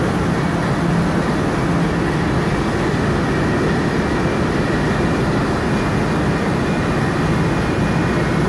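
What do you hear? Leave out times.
Steady, loud engine drone of a tug boat heard on its deck, mixed with the rush of water and wind along the tanker's hull, unchanging throughout.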